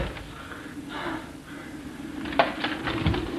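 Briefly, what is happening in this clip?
Stage sword fight: a few separate clashes and knocks of swords and scuffling feet.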